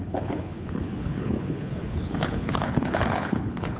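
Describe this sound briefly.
Consumer fireworks going off from many directions at once: an unbroken run of bangs and crackles.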